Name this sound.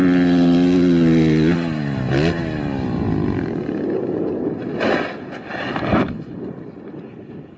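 motorcycle engine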